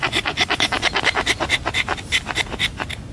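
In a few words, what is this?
blade on wood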